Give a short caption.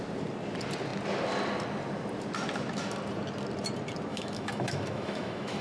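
Motorcycle assembly-line background hum, with scattered sharp clicks and knocks of parts being handled and fitted.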